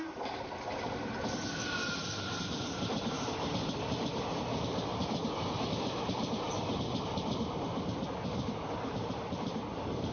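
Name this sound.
passing train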